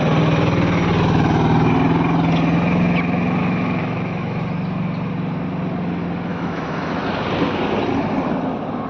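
A road vehicle's engine running close by, a steady hum that fades out after about six seconds. Ongoing road and traffic noise swells again near the end.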